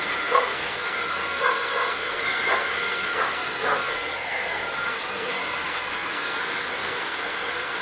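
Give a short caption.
Handheld hairdryer blowing steadily, with a dog barking over it in three bouts of short barks.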